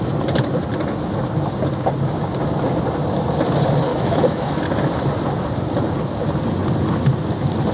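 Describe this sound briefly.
Truck running along a gravel road, heard from inside the cab: a steady rumble of engine and tyres, with a few sharp ticks.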